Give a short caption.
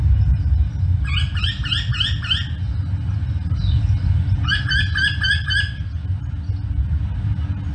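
Red-throated wryneck calling.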